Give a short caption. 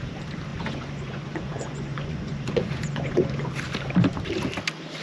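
Bow-mounted trolling motor on a bass boat humming steadily.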